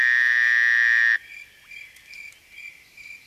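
A loud, steady buzzing tone starts with a click, lasts about a second and a half and cuts off abruptly. After it come faint insect chirps, evenly repeated about twice a second.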